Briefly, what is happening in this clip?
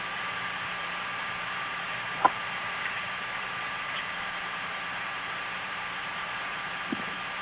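Steady hiss with a low hum and faint steady tones, the background of the Apollo 8 crew's onboard voice recording.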